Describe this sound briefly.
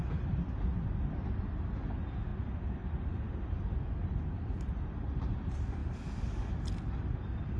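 A diesel switcher locomotive and a slow-moving cut of tank cars give a steady low rumble.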